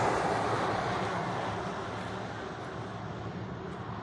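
A truck passing close by and driving away, its engine and tyre noise loud at first, then fading over the first two seconds to a low, steady road hum.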